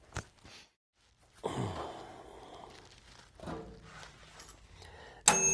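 Handheld electric angle grinder with a cutting disc starting up near the end, a sudden burst of noise with a steady high whine. Before it the shop is fairly quiet, with a short falling sigh-like voice sound about one and a half seconds in.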